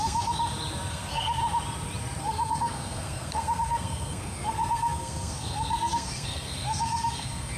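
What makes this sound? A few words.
bird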